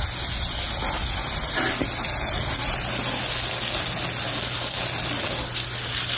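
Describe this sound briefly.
A garden hose spray nozzle on its jet setting sends a steady, hissing stream of water against a riding lawn mower's tyre and deck.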